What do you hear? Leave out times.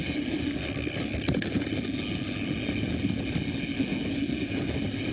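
Riding noise of a mountain bike on a dirt singletrack picked up by a bike- or rider-mounted action camera: steady rumble and rattle with wind on the microphone, broken by a few sharp knocks from bumps.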